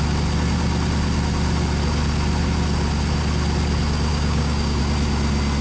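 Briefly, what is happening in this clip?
A 2000 Camaro Z28's 5.7 L LS1 V8.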